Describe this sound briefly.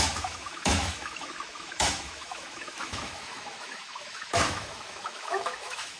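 Footsteps crunching and snapping through dry bamboo leaves and twigs.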